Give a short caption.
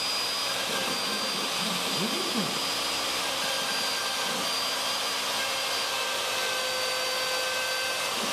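Craftsman 2 hp router, the spindle of a CNC machine, running with a steady high whine while its bit cuts into a cedar fence picket.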